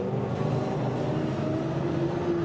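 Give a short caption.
Saloon race car engines running hard around a speedway oval, their notes rising and falling as the cars accelerate and lift through the turns.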